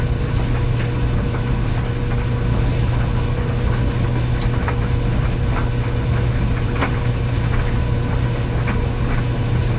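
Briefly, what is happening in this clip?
Commercial coin-op tumble dryer running: a steady low hum with a faint higher tone above it and scattered light ticks.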